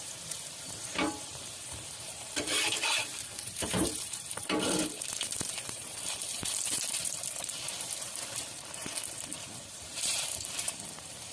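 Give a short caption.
Cauliflower-stuffed paratha frying in oil in a hot pan, a steady sizzle.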